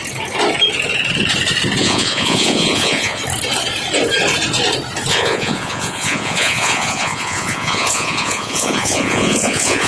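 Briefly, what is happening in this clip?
Farm tractor engines running as the tractors drive past pulling their trailers, with the trailers rattling; the level rises and falls unevenly.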